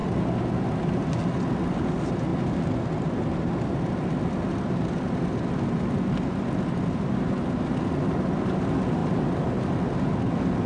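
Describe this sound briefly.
Steady engine and road noise inside a moving car's cabin, a low even drone that holds without change.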